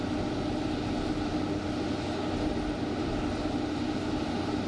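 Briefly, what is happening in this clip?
Steady flight-line machinery noise at a parked jet aircraft.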